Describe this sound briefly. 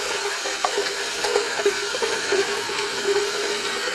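Bathroom tap running a thin, steady stream of water into a white washbasin.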